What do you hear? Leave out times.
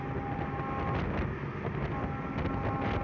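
Running noise of a moving passenger train heard from an open coach doorway: wheels rumbling on the rails, with sharp clacks at rail joints and wind on the microphone. A steady whine of several notes comes and goes several times.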